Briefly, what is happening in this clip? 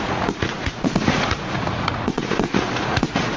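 Aerial fireworks going off: a dense run of sharp bangs and shell bursts. For the first two-thirds, whistling fireworks sound over them in a string of back-to-back whistles, each slightly falling in pitch.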